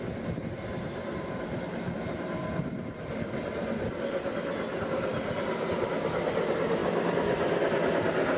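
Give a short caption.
Garden-scale model diesel passenger train running along its outdoor track, a steady rolling rumble that grows louder as it approaches.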